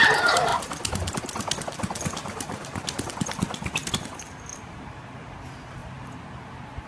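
Paws tapping and scratching on a tablet's glass screen: a quick run of light, irregular taps that thins out about halfway through.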